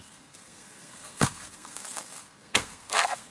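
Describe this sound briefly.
Machete chopping into bamboo.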